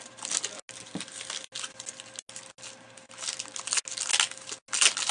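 Foil trading-card pack wrapper crinkling as it is handled and opened, with cards being shuffled by hand; the loudest crinkling comes about five seconds in.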